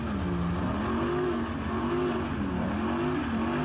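Dodge Ram SRT-10's 8.4-litre Viper V10 held at high revs during a burnout, rear tyres spinning. The engine note swells and dips repeatedly as the throttle is worked.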